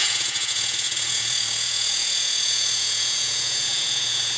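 Angle grinder cutting into stainless steel: a steady, loud, high grinding hiss over the whine of the spinning disc.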